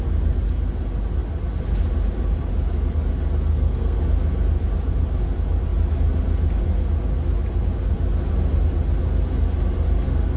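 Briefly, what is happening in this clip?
City bus running along the road, heard from inside: a steady low rumble of engine and tyres.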